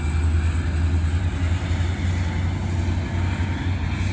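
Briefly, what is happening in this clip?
Tri-Rail F40PH diesel-electric locomotive throttling up as the train pulls out of the station.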